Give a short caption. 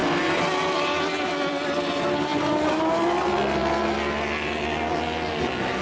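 Racing motorcycle engines running hard as the bikes pass on the circuit, their pitch rising and falling throughout.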